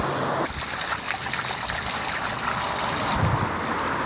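Surf and wind for a moment, then a steady hiss of water spraying down onto bare feet in flip-flops and splashing on concrete, as at a beach rinse-off shower.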